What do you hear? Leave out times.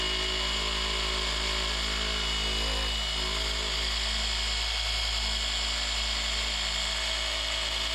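Electric orbital polisher with a foam pad running against car window glass, polishing off etched-on contaminants and haze.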